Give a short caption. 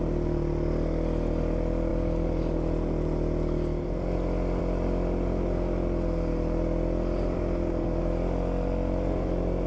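2021 Polaris 570's single-cylinder engine running under way at mostly steady revs.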